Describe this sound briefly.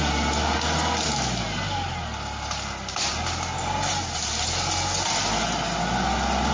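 A compact tractor's engine running under changing load as its front grapple pushes into a tree, the engine note rising and falling.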